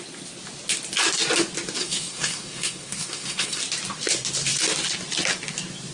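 Small plastic eyeshadow sample and its packaging being handled and worked open by hand: an irregular run of sharp clicks and short scratchy rustles, starting about half a second in and stopping shortly before the end.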